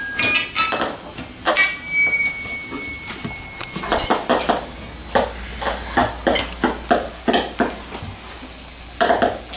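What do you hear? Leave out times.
Sparse free-improvised percussion: short metallic clinks and clattering knocks, with a few ringing pings.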